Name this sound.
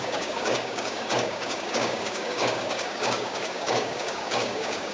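paper bag machine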